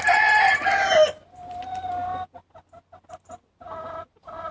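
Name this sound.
chicken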